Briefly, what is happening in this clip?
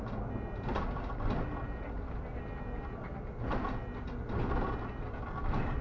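Solaris Urbino 18 articulated city bus riding, heard from inside: steady running noise broken by several sharp knocks and rattles.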